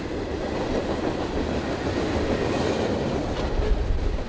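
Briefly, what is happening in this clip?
Train cars rolling past on the track: a continuous rolling rumble and clatter whose loudness swells and eases several times.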